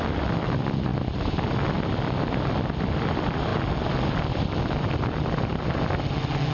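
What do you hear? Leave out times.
Quadcopter's electric motors and propellers running close up: a steady buzz over a heavy rushing noise.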